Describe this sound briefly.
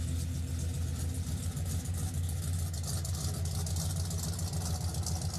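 1970 Chevelle SS's 396 Turbo-Jet big-block V8 running at a steady idle through its dual exhausts.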